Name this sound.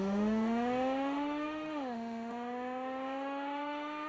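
car exhaust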